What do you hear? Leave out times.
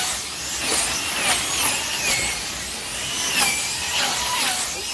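Wing-class slot cars racing: the small electric motors whine, swelling and falling in pitch again and again as cars speed down the straights and brake into the turns, over a steady hiss of the cars running in the track.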